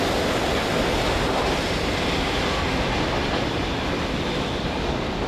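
Freight train rolling past on the rails, its rear EF67 electric banker locomotive pushing at the tail, heard as a steady rushing noise that slowly fades as it moves away.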